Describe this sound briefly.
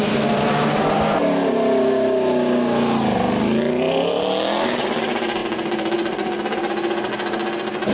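Aprilia MotoGP racing motorcycle's V4 engine running and being revved, its pitch dropping and climbing again a couple of times, with abrupt jumps where clips are joined.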